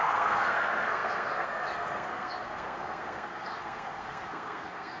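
A passing vehicle's rush fading steadily away. A small bird gives a few faint, short, high chirps over it.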